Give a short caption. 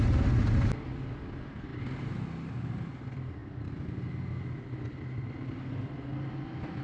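Steady low rumble of a moving motor vehicle, engine and road noise.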